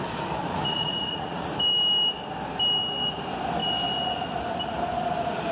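Metro train in motion, its traction motor whine falling steadily in pitch as the train slows into a station, over the rumble of the running train. Four short high warning beeps, about one a second, sound in the middle.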